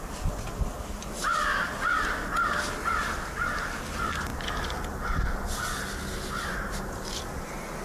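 A crow cawing faintly: a run of about ten caws at roughly two a second. There are also two soft low thumps, one just after the start and one about halfway through.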